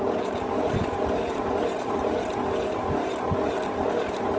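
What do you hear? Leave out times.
A steady mechanical drone with a few held tones and no change in pitch, with faint knocks and rustles of handling now and then.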